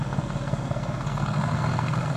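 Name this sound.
car exhaust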